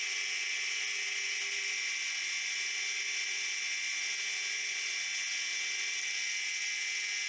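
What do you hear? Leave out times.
Milling machine cutting a metal bar with an end mill under flood coolant: a steady high-pitched machining whine.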